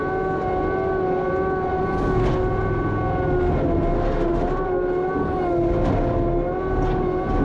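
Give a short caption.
Skid steer working hard with a Harley power rake: engine and hydraulics run with a steady whine whose pitch sags now and then as the rake takes load, over a low rumble. Scattered knocks come through as well.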